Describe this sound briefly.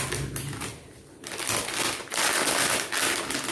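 Jewellery and its packaging being handled.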